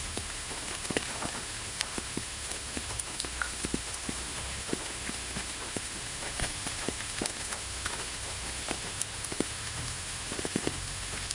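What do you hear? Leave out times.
Steady rain falling, with many separate drops striking close by as sharp ticks over an even hiss and a low, steady rumble underneath.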